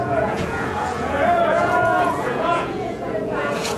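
Indistinct chatter of people talking, their words not clear.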